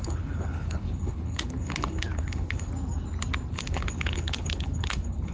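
Plastic cat-food pouch being handled, giving irregular sharp crinkles and clicks, over a steady low rumble.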